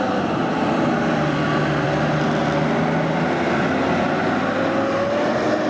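Four-wheel-drive SUV driving past over a grassy field, its engine note dropping at first and rising again near the end.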